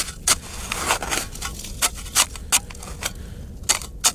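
A small hatchet chopping at the ice of an ice-fishing hole: about ten sharp blows at uneven intervals, chipping it open.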